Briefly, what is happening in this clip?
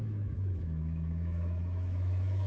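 Chevrolet A20 pickup's six-cylinder alcohol engine pulling the truck along, heard from inside the cab.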